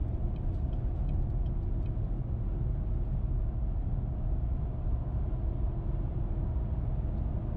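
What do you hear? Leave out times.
Car driving at highway speed: a steady low rumble of road and engine noise with a faint hum.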